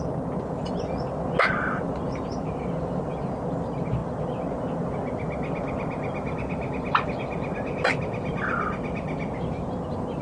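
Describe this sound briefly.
Wild turkeys calling with short, sharp clucks.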